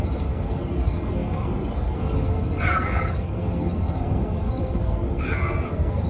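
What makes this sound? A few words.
crow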